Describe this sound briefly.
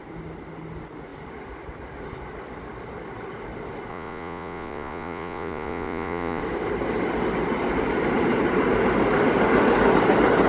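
Stainless-steel New York City subway train passing through the station on the express track without stopping.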